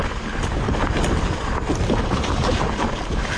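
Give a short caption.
Titanium hardtail mountain bike descending a dirt singletrack: wind rushing on the microphone over tyre noise on dirt and leaves, with many small clatters and knocks from the rigid bike over bumps.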